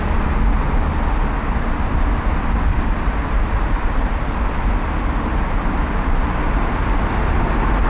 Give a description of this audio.
Recorded with a stereo pair of DPA 4060s and a Marantz PMD661.